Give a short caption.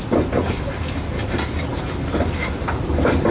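Scattered light knocks and clatter of hands and tools handling parts at a riding mower's blade deck, over a low steady hum.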